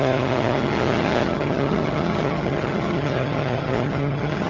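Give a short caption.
Vintage Dodge Challenger race car's Hemi V8 at racing speed, heard from inside the cockpit. It runs loud throughout, and its pitch steps up and down several times with the revs and gear changes.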